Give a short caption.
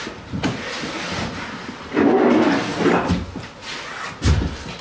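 Irregular scuffs, bumps and thuds of a person crawling across a stage floor and climbing onto a bench.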